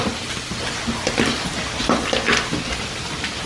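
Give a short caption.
Dog eating dry kibble from a hard plastic slow-feeder bowl: irregular clicks and rattles of kibble and snout against the plastic maze.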